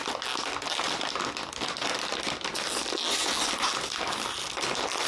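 Plastic snack chip bag crinkling and crackling steadily as it is pulled and worked open by hand.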